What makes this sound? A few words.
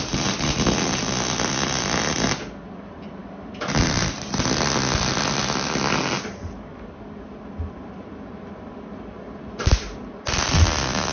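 welder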